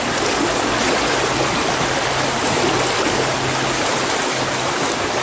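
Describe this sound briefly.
A shallow river running over a stony bed: a steady wash of flowing water.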